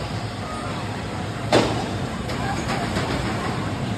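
Steel shuttle roller coaster train rolling down its incline toward the station, a steady rumble of wheels on track with one sharp, loud clack a little under two seconds in and a few lighter clicks after it.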